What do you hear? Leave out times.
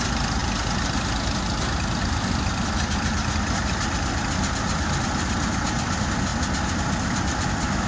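Massey Ferguson tractor's diesel engine running steadily while it drives a paddy thresher through a shaft.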